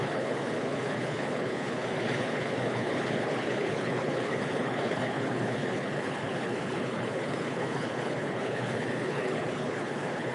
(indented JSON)
{
  "title": "Attic of 6 Place Sainte-Croix, Angers, France - (594 ORTF) Catherdal bells",
  "date": "2019-08-19 19:00:00",
  "description": "Bells of the Cathedral recorded from an attic of a tenement house.\nRecorded with ORTF setup of Sony PCM D-100",
  "latitude": "47.47",
  "longitude": "-0.55",
  "altitude": "48",
  "timezone": "Europe/Paris"
}